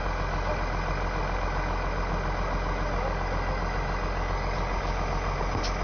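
Hitachi crawler excavator's diesel engine idling steadily, with one short click near the end.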